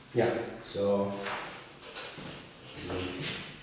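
A man's voice murmuring indistinctly in two short stretches, along with light rustles and knocks of paper being handled on a desk.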